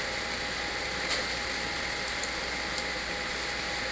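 Steady background hiss with a faint, even whine underneath; no strike or other distinct event.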